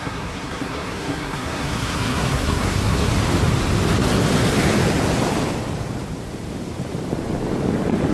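Sea surf breaking on a beach: a steady rush of waves that swells midway and then eases off.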